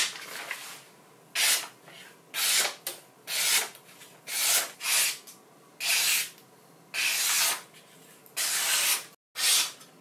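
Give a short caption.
A home-forged knife making repeated short cutting strokes through a material, about twenty in all.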